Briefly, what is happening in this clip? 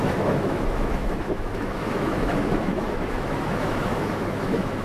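Sea waves washing with wind: a steady rushing noise.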